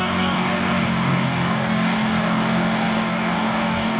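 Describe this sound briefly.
Motorcycle engine running under way, with wind noise on a helmet-mounted microphone. The engine note drops, later climbs, and drops again as the speed changes.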